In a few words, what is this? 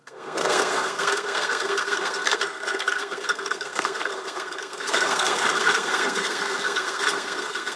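plastic bottles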